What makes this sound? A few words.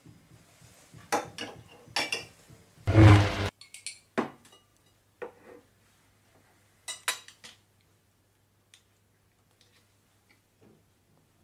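cutlery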